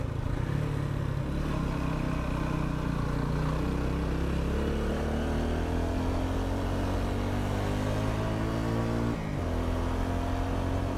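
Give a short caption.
Vehicle engine running on the move, its pitch rising steadily as it accelerates.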